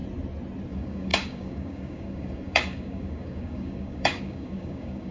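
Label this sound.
metronome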